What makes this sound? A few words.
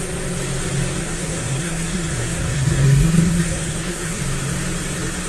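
mechanical hum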